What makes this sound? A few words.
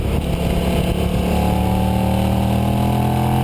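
motorcycle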